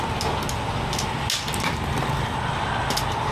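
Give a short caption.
Hand-forged knife chopping into sugarcane stalks: a dozen or so sharp cracks, irregularly spaced, over a steady background hum.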